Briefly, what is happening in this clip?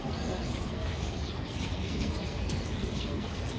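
Small birds chirping now and then over a steady low rumble of outdoor background noise.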